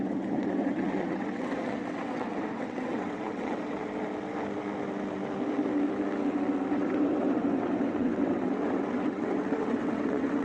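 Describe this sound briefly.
Oster Versa 1400-watt blender running on low speed, churning frozen mango and cream into ice cream while the tamper pushes the thick mix down to the blades. It starts abruptly and holds a steady motor hum, with a fainter tone above it that wavers as the mixture churns.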